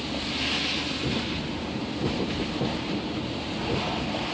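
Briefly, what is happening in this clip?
Inside a moving car: steady engine and tyre rumble on a city street, with a few short sharp knocks and rattles scattered through.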